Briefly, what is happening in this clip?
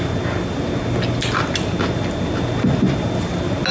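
A person chewing and biting food close to the microphone: soft, scattered mouth clicks and smacks.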